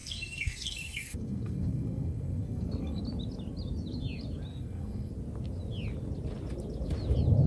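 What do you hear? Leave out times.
Wind rumbling on the microphone, rising and falling in gusts, with small birds chirping now and then.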